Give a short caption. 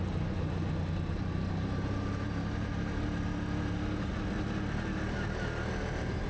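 ATV engine running steadily while under way, a continuous drone with small shifts in pitch as the throttle varies.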